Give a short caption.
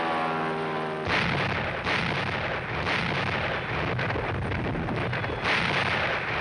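A falling whine.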